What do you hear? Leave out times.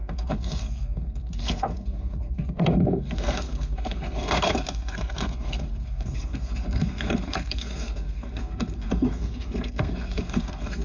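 Handling noise of work on a boat air-conditioner unit in a cabinet: tape and insulation cut and torn with a utility knife, rustling, and scattered clicks and knocks.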